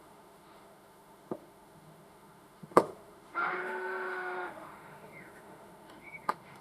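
A sharp knock of the cricket ball being played, followed about half a second later by a loud, held shout of about a second: a fielder's appeal for the wicket. A few sharp claps and short calls follow near the end.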